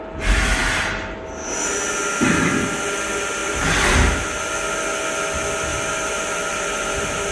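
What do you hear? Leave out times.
A Taksan TTC630 CNC lathe running under power.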